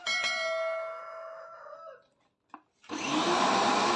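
A clear ringing sound that dies away over about two seconds, then about three seconds in a used pressure washer's electric motor switches on and runs loudly with a steady whine, test-run with no water hose on its inlet.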